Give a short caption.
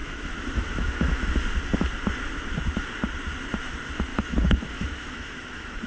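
Rushing whitewater of a river hole around an inflatable kayak surfing in it, with irregular low thumps and sharp slaps of water against the boat.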